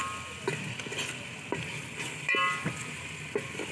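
A perforated metal spoon stirring masala and tomatoes frying in oil in a metal pot, with a low sizzle underneath. The spoon knocks against the pot several times, ringing with a metallic clang at the start and again about halfway through.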